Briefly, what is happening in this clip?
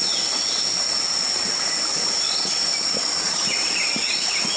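Steady, high-pitched insect chorus: an unbroken shrill tone of crickets or cicadas.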